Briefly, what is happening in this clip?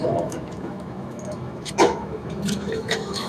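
Small sharp clicks, ticks and scraping as copper winding wire is pulled and worked loose by hand from a CRT television's coil.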